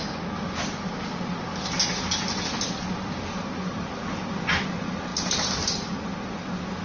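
Two small dogs playing on a flagstone floor: short bursts of clicking and jingling from claws and collar tags, a few times, over a steady low hum.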